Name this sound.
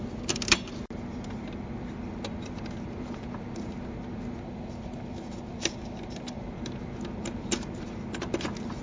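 printer roller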